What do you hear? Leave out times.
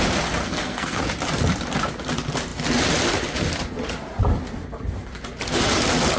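Clear plastic packaging bag crinkling and rustling in waves as it is handled.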